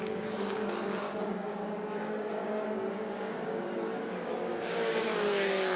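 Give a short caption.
Several four-cylinder mini stock race cars running laps on a dirt oval. Their engines rise and fall in pitch through the corners and down the straights, overlapping one another.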